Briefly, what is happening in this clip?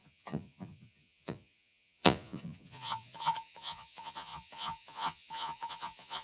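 A hatchet chopping and splitting a wooden log round into kindling sticks: single sharp knocks at uneven intervals.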